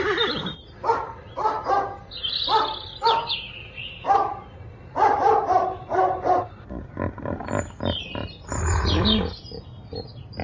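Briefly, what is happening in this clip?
A run of animal calls.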